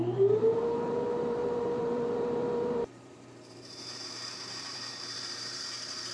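Grizzly band saw starting up: the motor's whine rises over about a second and settles into a steady hum, then breaks off suddenly. About three and a half seconds in, the running blade cuts a thin strip of ABS plastic with a high hiss.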